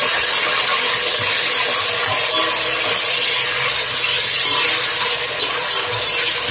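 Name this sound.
frying food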